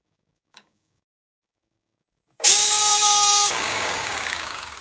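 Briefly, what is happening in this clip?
Electric jigsaw cutting a curve in a wooden board.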